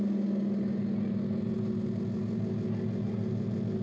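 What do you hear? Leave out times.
Washing machine's electric motor running with a loud, steady hum. The drive belt is loose, so the motor runs without driving the machine properly.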